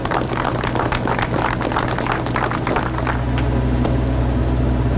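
A small crowd clapping, dense for about three and a half seconds and then dying away to a few last claps, over a steady low hum.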